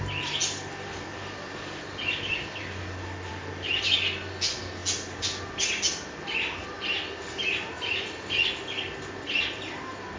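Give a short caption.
Small birds chirping.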